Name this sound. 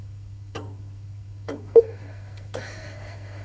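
clock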